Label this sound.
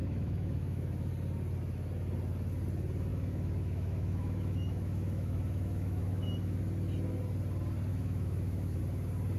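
boat engine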